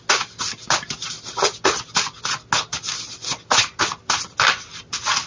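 A stack of coloured paper cards being shuffled by hand: a quick, irregular run of soft flicks and slaps, three or four a second.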